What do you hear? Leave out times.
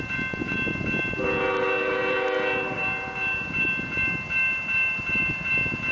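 Union Pacific diesel locomotive blowing its multi-note horn for a grade crossing.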